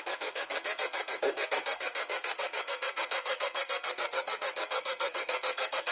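Spirit box, a radio that scans rapidly through stations, sweeping and chopping static and broadcast fragments into fast, even bursts, about ten a second.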